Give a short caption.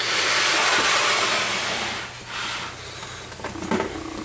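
Clear plastic snake tub being pulled out of a melamine rack: a few knocks.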